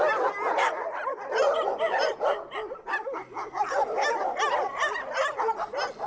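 Dog barking and yipping in quick succession, several short calls a second, fading out and stopping just before the end.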